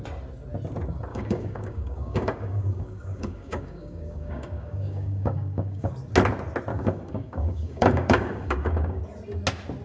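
Table football game in play: irregular sharp knocks and clacks of the ball being struck and trapped by the rod-mounted men and of rods banging against the table, loudest about six and eight seconds in.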